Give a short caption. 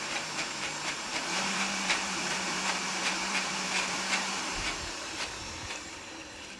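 Countertop blender motor running, blending tofu, mint leaves, panela and a little water into a smooth cream.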